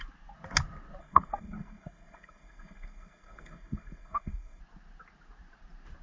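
Underwater handling noises of spearfishing gear heard through the camera housing: a few sharp knocks and clicks, the loudest near the start and about half a second in, with softer ones later, over a faint steady hum.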